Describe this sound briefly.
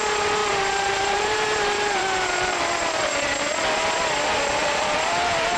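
FPV racing quadcopter's electric motors and propellers whining, heard from the drone's onboard camera over a rush of airflow.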